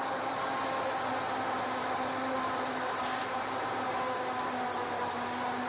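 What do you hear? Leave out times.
Self-propelled forage harvester chopping standing maize, running steadily with a constant hum of several tones.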